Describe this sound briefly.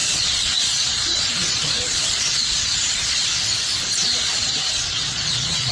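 A dense chorus of hundreds of birds calling at once from the trees, a steady mass of high overlapping chirps and chatter.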